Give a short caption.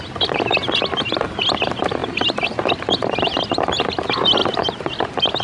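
A brood of baby chicks peeping continuously, many short high cheeps overlapping, with quick taps of beaks pecking feed off the bottom of a plastic basin.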